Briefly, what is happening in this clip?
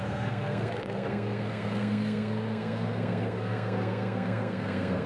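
Racing personal watercraft (jet skis) running hard as they corner around the course buoys, a steady loud engine and jet-pump drone.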